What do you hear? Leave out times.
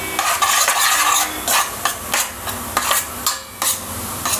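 Metal spoon stirring and scraping thick peanut butter in a stainless steel pot, with frequent irregular clinks of the spoon against the pot. The peanut butter is being heated and kept moving so it loosens without burning.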